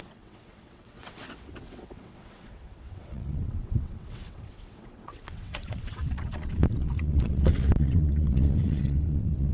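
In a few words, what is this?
charcoal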